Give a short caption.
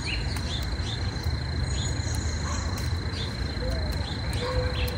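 A steady, high-pitched insect trill, like a cricket's, runs over a low background rumble.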